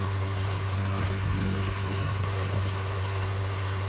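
Steady low background hum with an even hiss, and a single faint click about a second in.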